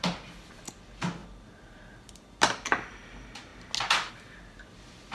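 A few sharp clicks and taps of makeup packaging being handled while a glitter liner is opened and its wand used, a compact held up beside the eye; the loudest click comes about two and a half seconds in. A short hum from a voice near the end.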